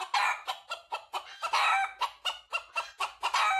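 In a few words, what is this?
junglefowl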